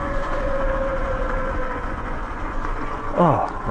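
Sur-Ron electric dirt bike riding over a grass field: steady wind buffeting and rolling rumble, with a thin whine that drops slightly in pitch and fades out about halfway through. A brief voice near the end.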